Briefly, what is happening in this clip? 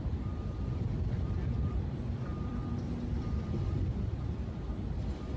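Steady low rumble of a heavy vehicle engine running.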